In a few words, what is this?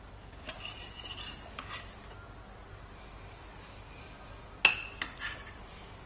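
spoon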